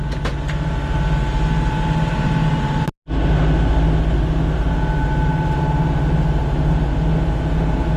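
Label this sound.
boat engine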